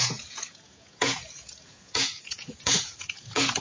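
Chopping at hard wood with a blade: five sharp strikes about a second apart, with small cracks and rustles between them.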